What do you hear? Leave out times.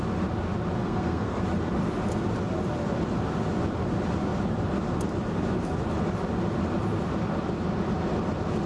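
Steady road and tyre noise heard from inside the cabin of a 2011 VW Tiguan cruising at highway speed.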